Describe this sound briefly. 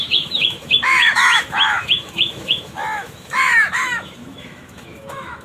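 A flock of house crows cawing.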